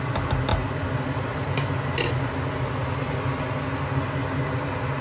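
A cooking spoon knocking and clinking against a nonstick pot of curry while stirring, several light knocks in the first half, over a steady low hum.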